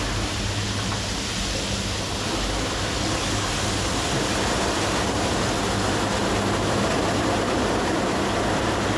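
Ocean surf breaking and washing up a pebble beach, heard from inside a sea cave: a continuous rush of water that swells slowly and peaks near the end, with a steady low hum underneath.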